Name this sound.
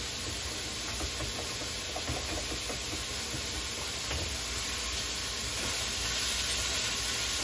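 frying bacon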